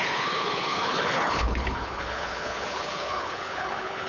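Ski jumper's skis running down the iced inrun tracks, a steady hiss that swells to a loud whoosh with a low rumble about one and a half seconds in as the jumper rushes past, then settles to a softer rush of air as the jumper flies.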